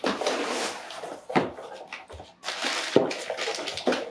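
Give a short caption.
Crumpled brown kraft packing paper rustling and crinkling in repeated bursts as it is pulled out of a cardboard box, with a few knocks from the box being handled.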